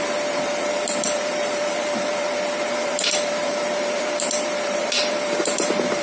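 Sharp clicks from the computer controls of a video playback, about six times and mostly in quick pairs, over a steady faint electrical tone.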